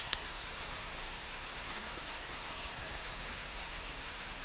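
A few isolated clicks at a computer over a faint steady hiss, with a quick run of keystrokes starting near the end.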